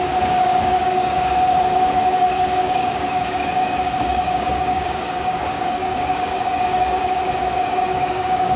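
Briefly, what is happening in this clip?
A 185-series electric train standing at the station, its onboard equipment giving a steady mid-pitched whine with a fainter lower hum over a low rumble.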